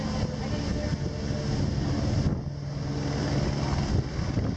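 Helicopter flying close by: a steady, loud rotor and engine noise.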